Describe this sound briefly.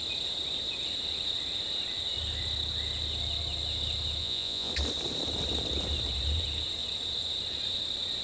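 Insects droning in a steady high-pitched buzz.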